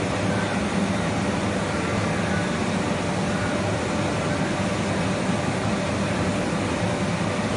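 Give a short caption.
Large CNC milling machine running a program: a steady mechanical hum and hiss with a few faint steady whining tones.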